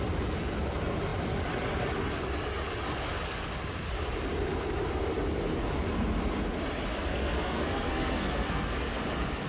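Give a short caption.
Jet airliner's engines running at high thrust for takeoff, with jet blast sweeping the beach.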